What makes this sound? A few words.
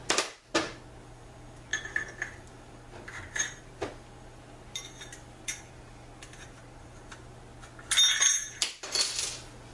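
hammer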